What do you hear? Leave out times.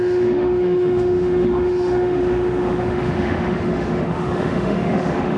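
A loud, steady machine hum holding one pitch throughout, with people's voices chattering around it.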